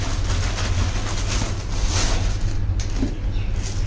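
Dry long-grain rice pouring and rattling from a plastic bag and a plastic bowl into a steel pan, in a few short rushes, with one sharp tick about three seconds in. A steady low hum runs underneath.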